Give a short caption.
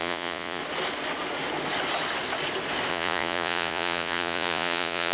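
JCB 3CX Eco backhoe loader's diesel engine and hydraulics running while the operator works the backhoe levers: a loud, steady running noise with scattered clicks and knocks.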